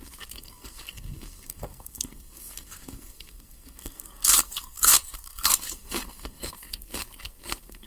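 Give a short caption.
Close-miked chewing of crispy fried chicken wings and tater tots, a steady run of small crunches and mouth clicks.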